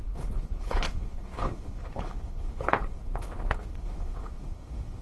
Grass Lake Sanctuary - Barn Swallows
Barn swallows flying in and out of the barns lower level, where their nests are.
MI, USA, 18 July 2010